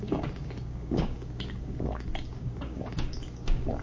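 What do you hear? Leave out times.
A person drinking from an insulated tumbler.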